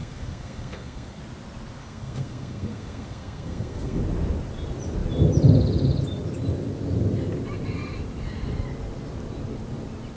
Whitehill, Nova Scotia, Canada
A summer thunder storm passes through rural Pictou County Nova Scotia.
Subd. B, NS, Canada